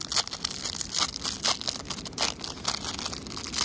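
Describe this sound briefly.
A packet of ration crackers being torn open and handled, its wrapper crinkling and crackling in rapid, irregular crackles.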